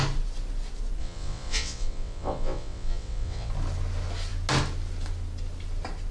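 Tarot cards and deck handled on a wooden tabletop: a few soft taps and clicks as cards are set down and straightened, the loudest about four and a half seconds in, over a low steady hum.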